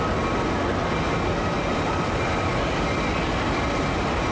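Amtrak Superliner passenger cars rolling slowly past close by: a steady rumble of wheels on rail, with faint thin squealing tones.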